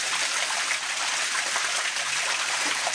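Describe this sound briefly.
Water gushing from an opened stop valve on the supply pipe and splashing into water pooled on the floor of a concrete chamber, flushing debris and air out of the pipe.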